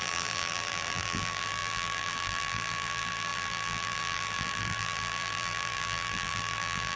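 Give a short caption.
A small CNC spindle carrying a grinding wheel runs with a steady high-pitched whine of several tones while grinding a V-bit tip.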